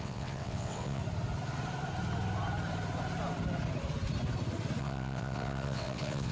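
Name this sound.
vehicle engine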